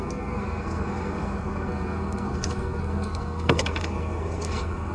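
Boat motor running steadily, a low even hum. A few light clicks of handled gear come about three and a half seconds in.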